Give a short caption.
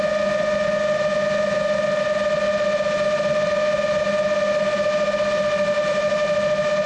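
GepRC MOZ-7 seven-inch long-range FPV quadcopter's motors and propellers whining steadily in cruise at one held pitch, over a rush of air noise.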